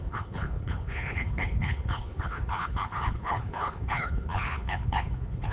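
A flock of flamingos honking: many short calls in quick succession, some overlapping.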